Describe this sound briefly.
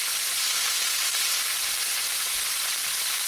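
Sliced beef hitting hot oil in a wok.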